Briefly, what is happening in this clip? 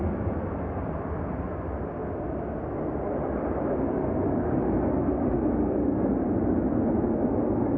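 Boeing 737-200's two Pratt & Whitney JT8D turbofan engines at takeoff thrust as the jet lifts off and climbs away.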